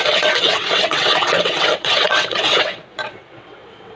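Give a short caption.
Steel spoon stirring cake batter briskly in a stainless steel pot, with fast clinking and scraping against the metal sides.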